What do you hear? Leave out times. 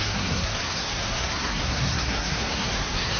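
Heavy rain pouring down steadily.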